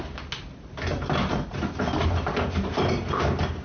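A few faint knocks and clicks with rustling: small objects, a hair clipper and its charging cable, being picked up and handled.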